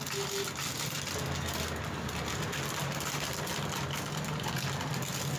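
Wooden rolling pin rolled over butter paper on freshly spread almond praline, then the paper crinkling and rustling as it is peeled back off the brittle, with a steady low hum underneath.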